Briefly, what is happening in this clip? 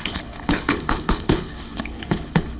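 A trading card in a soft plastic sleeve being handled and slid into a rigid plastic holder by gloved hands.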